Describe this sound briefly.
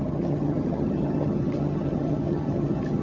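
Steady airliner cabin noise in flight: the even rush of the jet engines and airflow, heaviest in the low range. A few faint light clicks sit on top of it.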